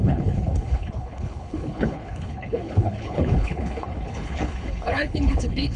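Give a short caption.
Wind buffeting the microphone on a small boat at sea, in uneven gusts, with water against the hull and a thin steady whine throughout.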